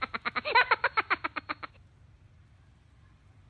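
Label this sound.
laughter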